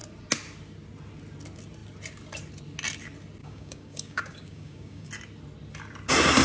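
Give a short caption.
A few sharp taps and cracks of eggshells against a stainless steel bowl over a quiet background.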